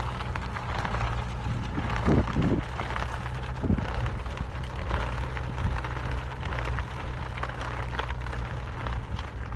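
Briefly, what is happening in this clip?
Tractor engine running steadily as it pulls a working manure spreader, with rough wind noise on the microphone over it.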